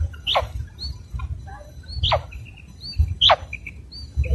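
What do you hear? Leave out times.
A quail calling.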